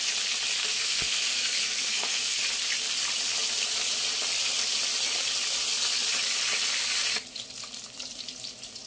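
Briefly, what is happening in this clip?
Whole fish frying in hot oil in a wok: a steady, loud sizzle.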